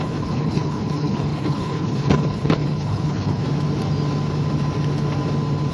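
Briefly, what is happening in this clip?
Airliner cabin noise on the approach to land: the steady drone of the engines and rushing airflow heard inside the passenger cabin, a low hum with a faint constant whine above it.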